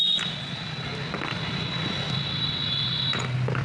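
Light metallic clicks and taps as the steel rotor and parts of a pneumatic air gun's air motor are handled and fitted together. They sit over a steady low hum and a high whine that stops about three seconds in.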